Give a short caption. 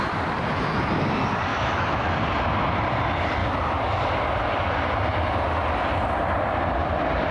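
Twin jet engines of an Airbus A321 airliner at takeoff power: a steady, loud roar as the aircraft accelerates down the runway and away.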